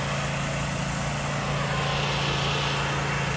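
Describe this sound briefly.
Pressure washer engine running steadily, with the hiss of water spraying from the wand onto the dome.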